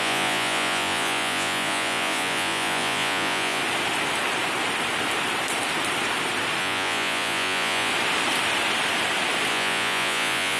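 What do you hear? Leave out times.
Heavy rain pouring down in a steady, even hiss on the road and lawns.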